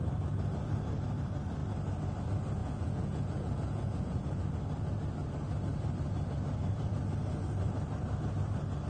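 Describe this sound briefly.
Boat's engine running steadily: a constant low hum that does not change, under an even rushing noise.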